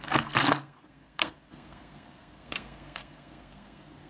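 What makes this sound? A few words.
water pouring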